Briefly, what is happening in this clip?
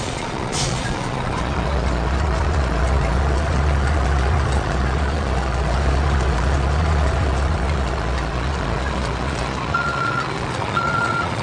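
Heavy truck sound: a low, steady diesel engine rumble.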